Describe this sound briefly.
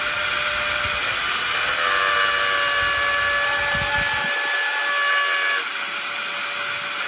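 Handheld electric rotary engraving pen spinning up and running with a steady high whine as its fine bit grinds letters into the stainless steel blade of a Swiss Army knife.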